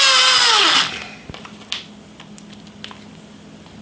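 Milwaukee 18V cordless drill driving a screw into a cabinet-door hinge: the motor whine sinks in pitch under load and stops about a second in. A couple of light clicks follow.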